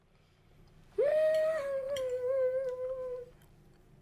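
A woman humming one long appreciative "mmm" with her mouth full while tasting a crepe. It starts about a second in, holds for a little over two seconds, and slowly falls in pitch.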